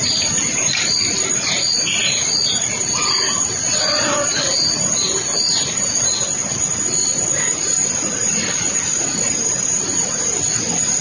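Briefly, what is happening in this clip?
Jungle insects keep up a steady high-pitched drone.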